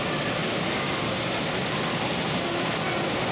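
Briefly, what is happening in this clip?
Steady, noisy room ambience of a large indoor hall, with faint, indistinct voices in the background.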